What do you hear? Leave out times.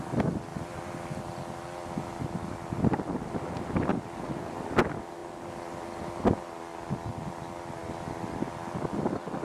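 Radio-controlled scale model of a Ki-84 Hayate fighter: its motor and propeller run at high power with a high whine during the takeoff run.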